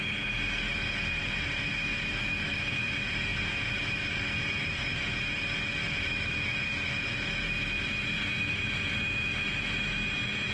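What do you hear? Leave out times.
Tour helicopter in flight.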